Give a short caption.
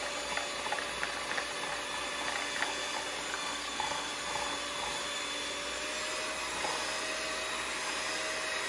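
Electric hand mixer running steadily, its beaters whipping instant coffee, sugar and hot water in a ceramic bowl, with spells of rapid clicking from the beaters against the bowl.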